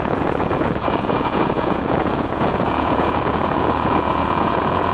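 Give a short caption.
Yamaha XT660R's single-cylinder four-stroke engine running under way at road speed, heard from on board.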